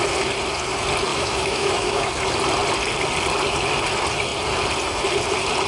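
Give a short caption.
Small irrigation ditch water trickling steadily, a constant, even sound.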